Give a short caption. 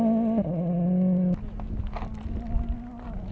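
Ford Fiesta RRC rally car's turbocharged four-cylinder engine running hard on a gravel stage.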